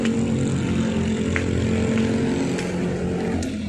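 A steady engine drone with an even, unchanging pitch that fades out shortly before the end.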